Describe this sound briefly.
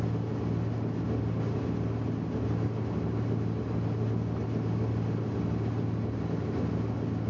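Sailboat's engine running steadily while motoring, a continuous low hum with wind noise on the microphone.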